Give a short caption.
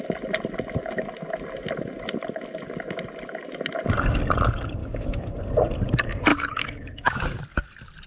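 Water sloshing and gurgling against a waterproof camera housing as it moves underwater and at the surface, with many small knocks and pops.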